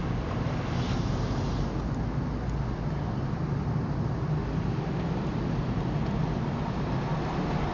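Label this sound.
bus engine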